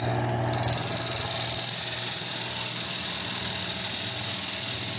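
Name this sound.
wood lathe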